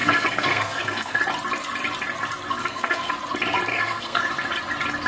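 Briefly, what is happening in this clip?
Toilet flushing.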